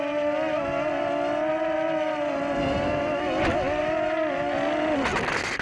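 Walkera QR Ladybird micro quadcopter's four motors and propellers running, heard from on board as a loud, steady whine that wobbles slightly in pitch, with a single click about three and a half seconds in. Near the end the motors wind down and stop with a short rasp.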